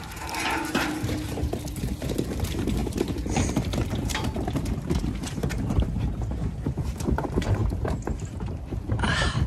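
Zwartbles lambs' hooves knocking on a livestock trailer's ramp and floor as the flock trots aboard: a dense, irregular run of thuds and knocks.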